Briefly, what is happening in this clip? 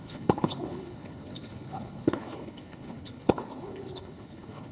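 Tennis ball struck back and forth by rackets in a rally.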